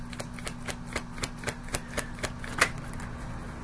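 A deck of tarot cards being shuffled by hand: rapid, regular card taps at about six a second that stop a little after two and a half seconds in.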